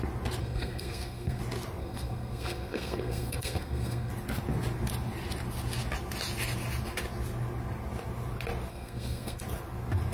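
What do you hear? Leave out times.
Trading cards handled and sorted by hand: scattered soft clicks and taps of card stock, a few sharper ones, over a steady low hum.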